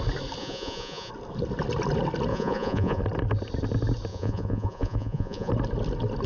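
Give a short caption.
Scuba diver's regulator breathing underwater.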